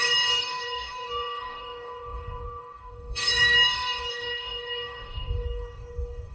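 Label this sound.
bell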